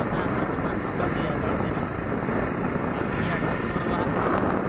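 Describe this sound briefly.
Heavy wind buffeting on a phone microphone while travelling along a road, a continuous dense rumble mixed with vehicle noise.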